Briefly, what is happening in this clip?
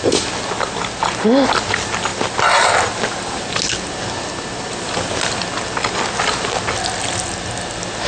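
Close-miked eating.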